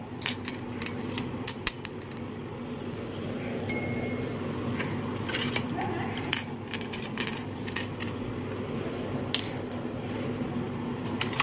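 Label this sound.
toy utensils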